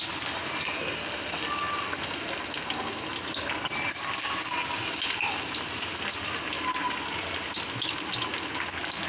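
Patties of pearl-millet-flour and minced-mutton batter frying in hot oil in a kadai: a steady sizzling hiss with scattered crackles. It is loudest right at the start, as a patty is dropped in, then settles to an even sizzle.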